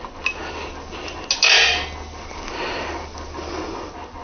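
Metal clinks and rattles as a key loosens a lathe's four-jaw chuck and an aluminium block is worked free of its jaws, with a louder clatter about one and a half seconds in.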